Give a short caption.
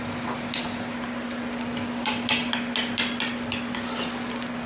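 Metal spoon clinking and scraping against a small stainless steel bowl while stirring ground puppy food, in quick runs of sharp clicks.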